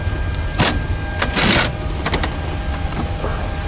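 Clicks, clacks and a brief rattling scrape of a Boeing 737 cockpit observer's folding jump seat being pulled out and unfolded by hand, over a steady low hum. There is a sharp clack about half a second in and a longer rattle about one and a half seconds in.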